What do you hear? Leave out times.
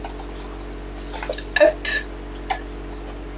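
Hands pressing and handling a paper gift box on a tabletop: a few light clicks and taps.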